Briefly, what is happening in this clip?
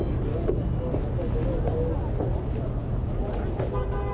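City street traffic rumbling.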